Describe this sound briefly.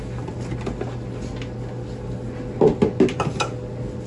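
Dry bread crumbs poured and shaken from a plastic container into a ceramic bowl, giving a quick run of light ticks and taps.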